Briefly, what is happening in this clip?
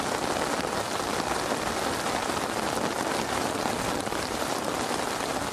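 Heavy rain falling steadily: a dense, even hiss of countless drops striking water, without change or let-up.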